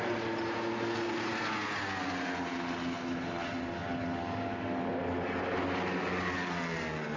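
Racing motorcycle engines running hard on the track, loud and continuous; the engine pitch drops about one and a half seconds in, then rises and falls again near the end.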